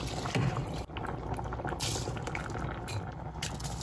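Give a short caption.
Spiced stock at a boil in an open pressure cooker, bubbling steadily as basmati rice is dropped in by the handful.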